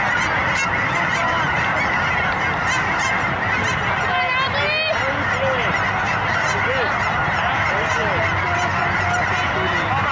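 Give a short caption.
A flock of geese honking continuously, many overlapping short calls at once.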